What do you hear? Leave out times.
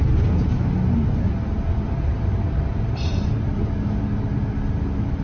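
Coach bus engine and road noise heard from inside the cabin while driving: a steady low rumble.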